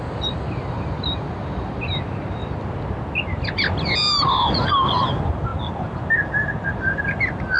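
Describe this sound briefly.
Australian magpies calling, a few faint chirps first.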